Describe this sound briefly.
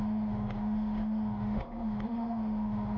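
Stand-up jet ski's engine running at high, steady revs under way. Its pitch dips briefly a few times, with sharp knocks as the hull slaps the chop.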